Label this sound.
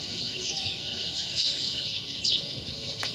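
birds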